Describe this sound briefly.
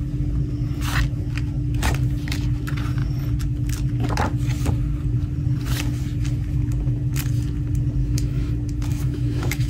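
Paper being handled and torn: scattered rustles, crinkles and short tearing sounds, with a couple of longer tearing or rubbing strokes, over a steady low hum.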